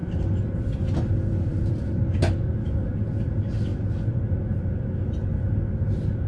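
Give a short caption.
Steady rumble of a moving vehicle heard from inside, with a faint steady hum and scattered clicks and rattles.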